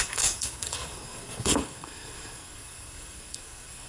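Plastic cap of a Nuclear Fire Buldak hot-sauce squeeze bottle clicking open with a few sharp clicks, then one short squirt of sauce as the bottle is squeezed, about one and a half seconds in.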